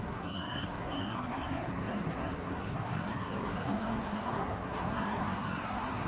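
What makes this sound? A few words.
gull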